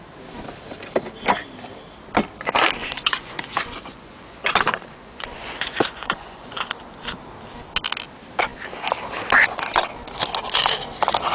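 Handling noise: irregular clicks, knocks and small metallic rattles as hands handle a portable wind-up gramophone and a small metal tin. The rattles come thicker in the second half.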